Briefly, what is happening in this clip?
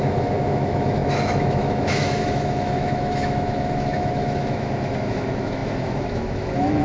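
Mercedes-Benz Citaro city bus running: a steady engine drone with a high whine that holds its pitch.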